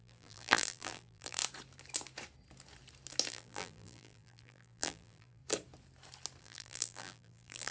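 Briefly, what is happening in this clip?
Homemade slime being squeezed and worked by hand, giving clusters of sharp crackles and pops with two short pauses between handlings, over a steady low hum.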